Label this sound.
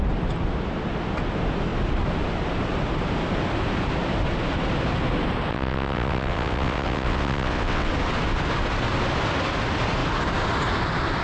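river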